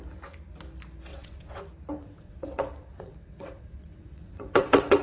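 Slotted spatula stirring a thick, wet masala gravy with pieces of bell pepper in a nonstick pan: soft squelching scrapes in an uneven rhythm, with a quick run of louder knocks against the pan near the end.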